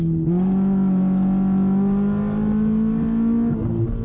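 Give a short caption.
A 1989 Honda Civic Si's four-cylinder engine, heard from inside the cabin, working hard through an autocross run. Its pitch climbs steadily under throttle and drops sharply several times as the driver lifts, brakes or shifts.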